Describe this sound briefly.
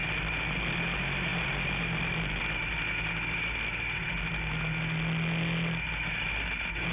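Sportsman dirt modified's V8 engine heard from inside the cockpit while racing in a pack.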